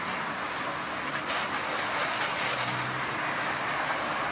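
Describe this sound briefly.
A fire engine's siren wailing.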